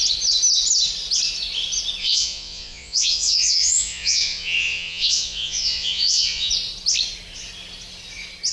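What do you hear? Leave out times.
Songbirds singing: rapid trills of repeated high notes, broken by short sharp chips, with several birds overlapping.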